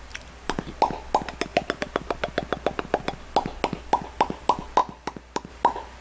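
Close-miked wet chewing and lip-smacking of boneless fried chicken: a quick, irregular run of sharp wet clicks, several a second, starting about half a second in and stopping near the end.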